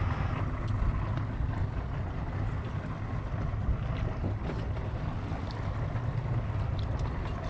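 Wind buffeting the microphone over sea water washing against a small boat's hull: a steady rushing noise that swells louder near the end.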